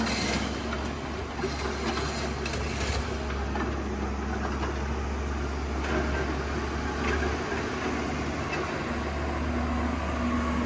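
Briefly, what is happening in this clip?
Heavy excavator machinery working: a steady engine and hydraulic din with metallic squealing and clanking.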